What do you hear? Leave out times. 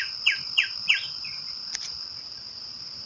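Steady high-pitched insect trill of dawn forest insects.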